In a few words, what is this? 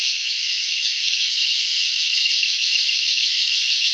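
insects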